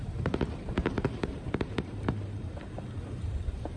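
Fireworks display: aerial shells bursting with sharp cracks and bangs, a rapid string of them between about half a second and two seconds in, then scattered bangs, over a low steady rumble.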